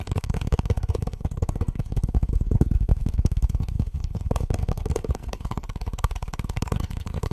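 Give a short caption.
Very fast, continuous fingertip tapping on a small handheld object held close to the microphone, a dense clatter of clicks over low thuds of handling.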